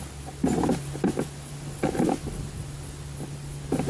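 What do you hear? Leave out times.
Tufted titmouse on a clear plastic dish of peanuts in the shell: about ten light, irregular taps and clicks of its feet and bill on the plastic and peanut shells knocking together as it picks one up.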